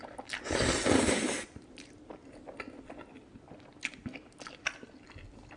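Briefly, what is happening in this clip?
Instant noodles slurped into the mouth in four loud slurps.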